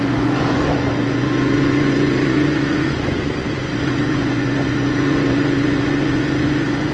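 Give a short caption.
Royal Enfield Interceptor 650's parallel-twin engine and exhaust running under way at a steady cruise. The note dips and steps a few times as the throttle eases and opens again.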